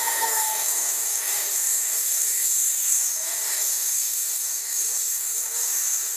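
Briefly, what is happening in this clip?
Makita CC301D 12-volt cordless glass cutter's diamond blade running through a glass bottle under a water feed, heard sped up: a steady high-pitched whirring hiss with little low end.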